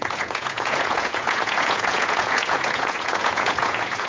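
Audience applauding: many hands clapping, building up over the first second and holding steady.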